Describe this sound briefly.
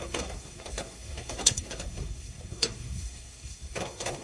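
Hand ratchet wrench clicking in short runs on the cab-suspension bolts.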